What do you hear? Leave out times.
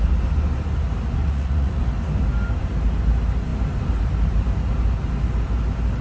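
Steady low rumble of a vehicle's engine and road noise heard from inside the cab while driving slowly.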